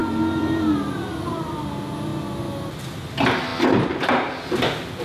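Split tailgate of a Toyota LandCruiser 200 being opened: a steady whine slowly falling in pitch, then a run of sharp clunks and bangs about three and a half to four and a half seconds in.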